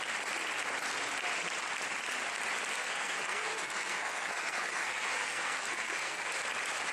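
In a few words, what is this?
audience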